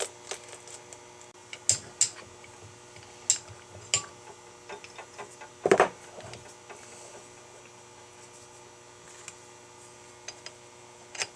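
Scattered metal clinks and knocks of steel machine-shop parts being handled as a three-jaw chuck is fitted onto a rotary table, with one heavier clunk about five and a half seconds in. A steady hum runs underneath.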